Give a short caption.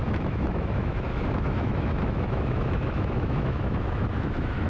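Steady road and wind noise of a car driving along a city street, with a low rumble of engines and tyres.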